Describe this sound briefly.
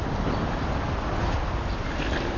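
Wind buffeting an action camera's microphone on a moving electric scooter, a steady rumble.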